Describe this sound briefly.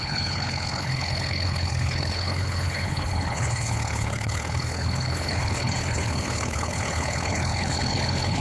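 Kubota farm tractor's diesel engine running steadily while it pushes a pile of soil with its front blade, growing louder as it comes closer.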